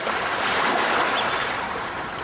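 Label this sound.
water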